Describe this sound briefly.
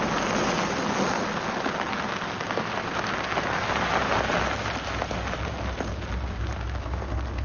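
A 1950s Cadillac sedan rolling up a gravel road and stopping: tyres crunching over the gravel in a steady gritty hiss, with a low engine hum underneath.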